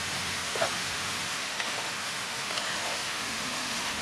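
Noodles and sausage slices sizzling in oil in a wide pan: a steady hiss, with a few light taps of the fork and ladle against the pan.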